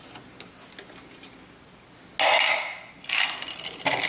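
Three short metallic clatters of small metal pieces against a tin can: the first, a little over two seconds in, is the loudest and rings briefly, and two smaller ones follow. Before them there are only faint light scratches of a small metal pick working at a screw head on the cash register's cast-metal trim.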